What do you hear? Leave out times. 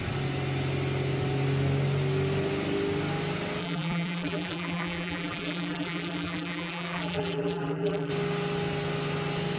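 Toyota 2JZ-GTE turbocharged straight-six in a BMW E36 M3 running on a chassis dyno.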